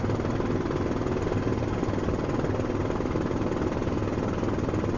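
Helicopter rotor and engine noise, steady and even, with a fast rapid chop.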